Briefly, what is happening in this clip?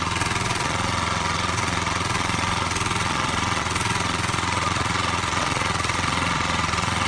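Small engine running at a steady speed while a Kellfri towable backhoe digs soil with its bucket.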